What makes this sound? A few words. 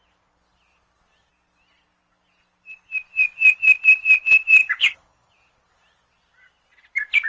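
bird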